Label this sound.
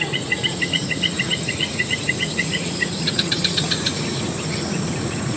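insects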